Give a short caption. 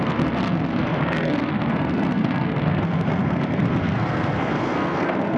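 Jet noise from an F-15 Eagle's twin engines as it flies by in a banking turn.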